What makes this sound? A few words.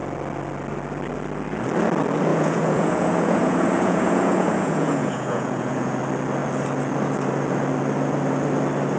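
fire engine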